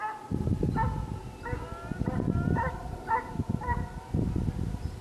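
Russian piebald hound baying on the trail, giving tongue in a run of short, ringing barks about every half second or a little more, which stop near the end. A low rumbling noise runs underneath.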